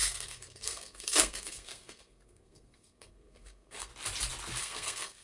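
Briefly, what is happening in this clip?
Foil trading-card pack wrapper crinkling and being torn open.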